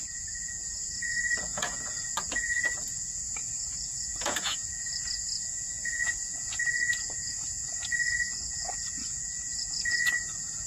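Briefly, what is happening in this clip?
Steady high-pitched insect chorus, crickets among it.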